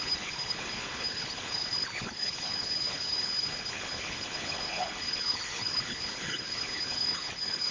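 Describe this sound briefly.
Compact router running at full speed with a steady high whine as it cuts a circle through a board on a circle-cutting jig, with hiss from the dust-extraction hose on its base. The whine sags briefly a few times as the bit takes more load.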